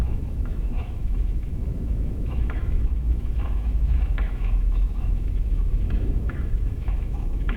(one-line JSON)
{"title": "Metal Flagpole in a High Wind, Southwold, Suffolk, UK - Flagpole", "date": "2019-05-30 00:03:00", "description": "At midnight a strong wind is blowing from the left and I attach a single piezo contact mic to the tall metal pole.\nMixPre 3 with 2 x Sennheiser MKH 8020s in a windscreen wrapped with woolen scarves and 1 x inexpensive piezo contact element.", "latitude": "52.33", "longitude": "1.68", "altitude": "4", "timezone": "Europe/London"}